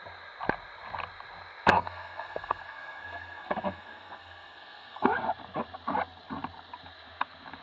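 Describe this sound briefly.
Muffled underwater sound through a speargun-mounted camera's waterproof housing.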